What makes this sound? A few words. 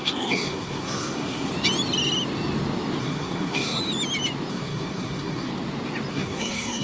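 gull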